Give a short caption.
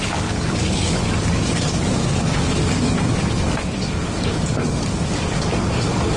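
Steady hiss of running or splashing water.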